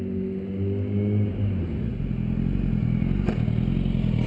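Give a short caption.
Yamaha YZF-R1 inline-four sportbike engine running.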